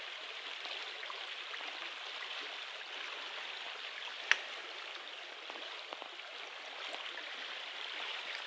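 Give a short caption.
Shallow creek running over a rocky bed, a steady rush of flowing water.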